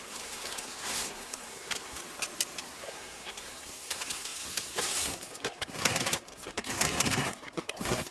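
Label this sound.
tap water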